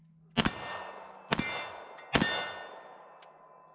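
Three pistol shots from a Polymer80 PF940V2 Glock 17–pattern build, a little under a second apart, each followed by metallic ringing that fades slowly, the sound of steel targets being hit.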